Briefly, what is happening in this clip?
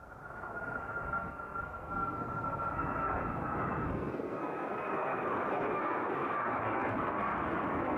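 United Boeing 737 MAX's twin CFM LEAP-1B turbofans at takeoff thrust as it climbs out.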